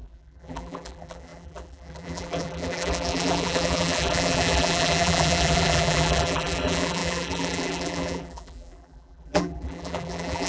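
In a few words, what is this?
sewing machine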